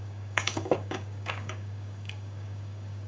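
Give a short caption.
A few light clicks and clinks of a metal spoon and spice shakers being handled at a plastic mixing bowl.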